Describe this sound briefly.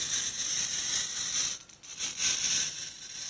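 Cheap wheel-type glass cutter scoring quarter-inch mirror glass: a gritty, high-pitched hiss that comes and goes in stretches.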